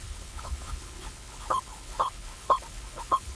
(HYDRO) Single frog vocalizations in a pond
It's mating season and there are lots of frogs in this pond. Managed to isolate one frog croaking, with several others squeaking in the background.
Stereo recording made with JrF d-series hydrophones into a Tascam DR-100mkiii thru Hosa MIT-129 Hi-Z adapter.
croak, field-recording, frogs, frog, pond